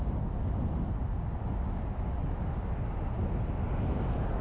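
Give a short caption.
Steady low rumble of a car driving along a city street: road and engine noise. Other traffic swells up and fades several times as it passes.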